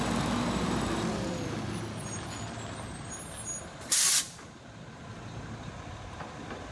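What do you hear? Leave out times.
Front-loader garbage truck with a Kann body pulling up under diesel power, with a high whine that rises, holds and falls away.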